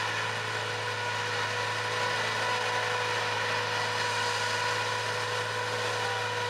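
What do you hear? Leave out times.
Claas Jaguar 960 self-propelled forage harvester working under load, chopping triticale and blowing it into a trailer, with a tractor running alongside: a steady, unbroken machine drone with several held tones.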